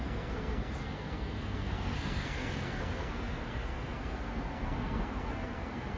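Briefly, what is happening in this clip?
Street traffic.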